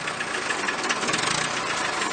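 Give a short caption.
Diesel engine of a 1955 Nuffield DM tractor idling steadily, with a regular slow pulsing beat in its low end.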